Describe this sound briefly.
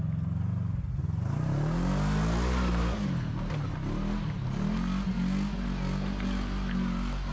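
Kawasaki KRX 1000 side-by-side's parallel-twin engine running and revving up and down as it crawls over rock ledges.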